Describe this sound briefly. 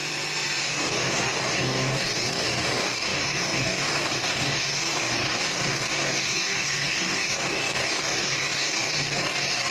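Bosch benchtop drill press running, a long drill bit boring deep into a block of wood.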